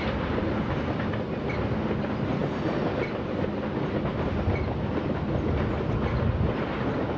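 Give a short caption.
Diesel-hauled freight train rolling past: a steady rumble of wheels on rail with a low engine hum beneath and regular clicks over the rail joints.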